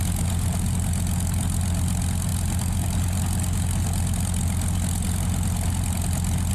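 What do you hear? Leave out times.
Twin Rolls-Royce Merlin V12 piston engines of a de Havilland DH.98 Mosquito running at low power with propellers turning, a steady low engine note.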